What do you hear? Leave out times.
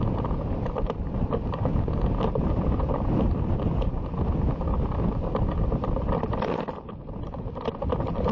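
Wind buffeting an action camera's microphone during a ride, with vehicle and road noise underneath.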